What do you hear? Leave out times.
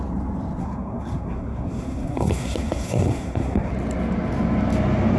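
Folded paper towel rubbed and scraped across the rough, uneven surface of mosaic tiles, with small ticks and rasps as it catches on the tile edges.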